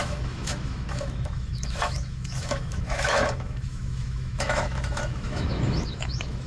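Scattered light clicks and knocks of cooking gear and bottles being handled, with a few short high chirps about one and a half seconds in and again near the end.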